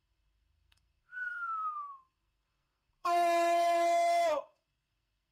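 A man's loud, sustained cry of "Oh!", held on one steady pitch for just over a second and cut off sharply. About a second before it there is a short, falling whistle.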